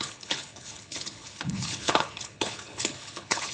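Coarsely ground green chilli pickle mix being stirred and squished by spoon and hand in a plastic bowl: a run of irregular soft scrapes and rustles.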